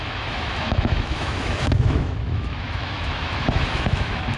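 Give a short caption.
Aerial firework shells bursting: a string of sharp bangs at irregular intervals.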